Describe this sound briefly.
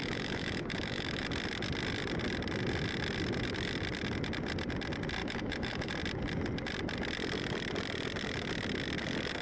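Steady loud rushing of wind and tyre rumble picked up by a handlebar-mounted camera as a mountain bike rolls down a dirt trail.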